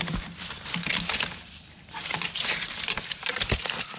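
Nylon tent fabric rustling and crinkling, with scattered sharp clicks and knocks, as a flexible ribbed heater duct and power cables are handled and pushed through a fabric door.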